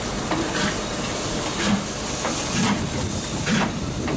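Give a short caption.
LMS Black 5 steam locomotive, a two-cylinder 4-6-0, pulling a train away from a standstill.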